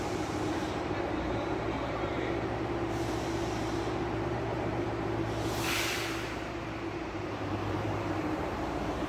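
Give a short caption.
Truck-mounted mobile crane's engine running steadily under load, powering the hydraulics as it hoists an overhead crane girder.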